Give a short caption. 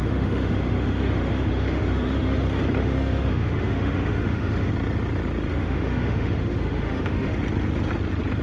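ATV (quad bike) engine running steadily as the quad is ridden along a dirt trail, heard from the rider's seat.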